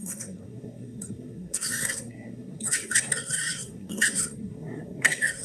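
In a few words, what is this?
spatula scraping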